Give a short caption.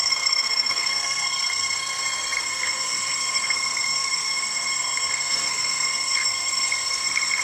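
Crystalyte electric hub motor spinning freely on a test stand with no load.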